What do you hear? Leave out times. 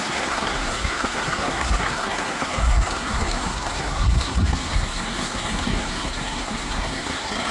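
Shallow creek water trickling and babbling over rocks, slowly growing louder.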